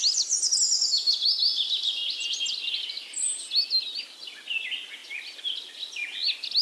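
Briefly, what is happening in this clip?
Birdsong.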